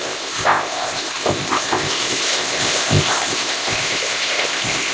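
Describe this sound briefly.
Diced carrots, green beans and onions sizzling in hot oil in a frying pan.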